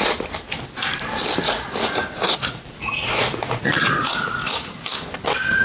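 Close-up eating sounds: mouthfuls of rice being chewed and crisp bites into raw cucumber, a dense run of sharp crunches and wet mouth noises.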